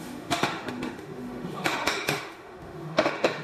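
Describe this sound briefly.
Ceramic dinner plates clinking against each other as they are stacked into a pile, with about seven sharp clinks spread through.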